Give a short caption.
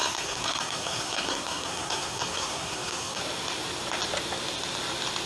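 Hallicrafters SX-99 shortwave receiver hissing and crackling with irregular static as the dial is slowly tuned, over a low steady hum.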